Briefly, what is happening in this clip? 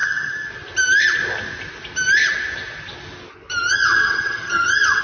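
Male Asian koel calling.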